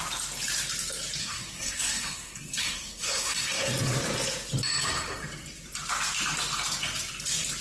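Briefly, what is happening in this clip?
Tap water running and splashing into a stainless steel kitchen sink as dishes are washed, with sharp clinks of ceramic bowls and plates being handled and set on a rack.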